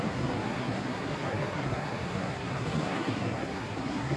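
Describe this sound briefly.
Light sea waves breaking and washing up over a sandy, pebbly shore.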